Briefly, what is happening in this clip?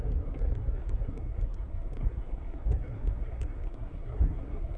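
Wind buffeting the microphone of a rear-facing bicycle light camera while riding, over a steady low road rumble with scattered light ticks.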